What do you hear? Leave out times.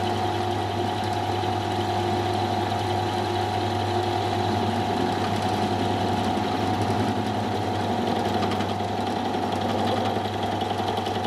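Milling machine running a freshly reground milling cutter through aluminium, taking a 1 mm cut: a steady machine hum and whine with the cutter chewing metal throughout.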